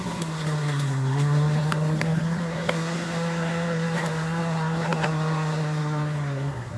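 SUV engine running under load at steady revs as it climbs a steep grassy slope; its pitch dips briefly about a second in, then recovers, and the engine note drops away near the end. A few sharp ticks are scattered through.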